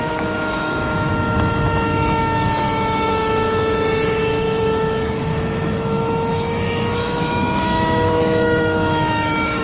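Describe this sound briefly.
Radio-controlled model aircraft flying high overhead: the steady whine of its motor and propeller, its pitch drifting slightly up and down as it flies.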